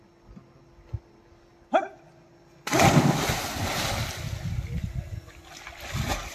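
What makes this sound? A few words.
water splash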